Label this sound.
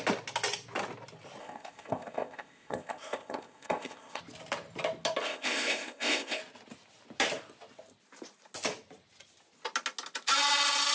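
power tool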